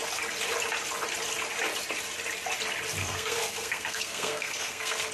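Tap water running into a plastic strainer of poha (flattened rice) while a hand stirs the flakes, rinsing off the dust; a steady splashing.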